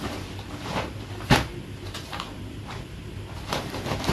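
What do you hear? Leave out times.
Folded cotton sarees and a blouse piece being handled and laid down on a cloth-covered surface: soft fabric rustling with a few brief sharp slaps.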